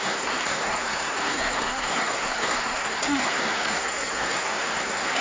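Steady rushing of a small forest stream, with a thin steady high-pitched whine over it and a few faint ticks.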